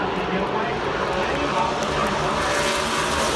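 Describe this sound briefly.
A pack of NASCAR race trucks' V8 engines at full throttle, taking the green flag.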